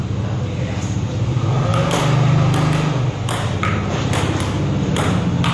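Table tennis ball clicking back and forth between paddles and table in a rally: about eight sharp clicks roughly half a second apart, starting about two seconds in, over a steady low hum.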